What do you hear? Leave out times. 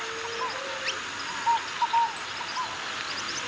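Wetland birds calling.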